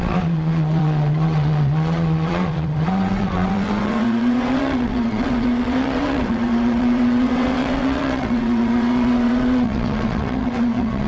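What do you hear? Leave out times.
Škoda Fabia S2000 rally car's four-cylinder engine heard from inside the cockpit under hard acceleration.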